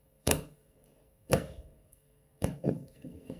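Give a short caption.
Fingers pressing into slime, making sharp wet pops.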